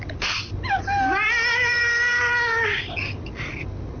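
A long, high-pitched wavering cry, held for about two seconds after a brief rise in pitch, preceded by a short sharp noise about half a second in.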